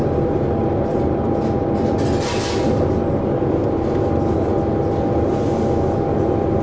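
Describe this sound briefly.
Diesel railcar's engine idling while the train stands at a station.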